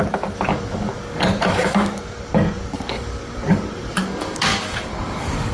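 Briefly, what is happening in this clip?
Steel connecting rods, pistons and wrist pins clinking and knocking against a steel pin-setting fixture and workbench as they are handled, irregular sharp metal knocks, some in quick clusters.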